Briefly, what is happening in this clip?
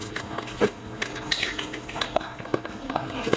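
Close-miked eating of beef bone marrow: a small metal spoon scraping and clicking inside the hollow bone, with irregular wet biting and chewing sounds.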